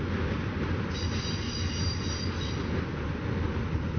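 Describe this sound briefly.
Doublestack intermodal freight train of container well cars rolling past close by, a steady loud rumble of wheels on the rails.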